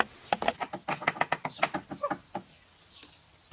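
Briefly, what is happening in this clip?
Wooden poles and bamboo knocking and clattering as they are handled and fitted into a frame, with stretches of rapid clicking.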